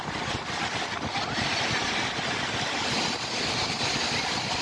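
Wind rumbling on the microphone over a steady wash of outdoor street noise from passing traffic.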